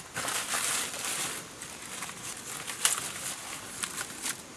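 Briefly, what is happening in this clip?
Broad fresh leaves and stalks rustling and crinkling as a bundle of picked greens is handled and gathered, with irregular snaps and crackles.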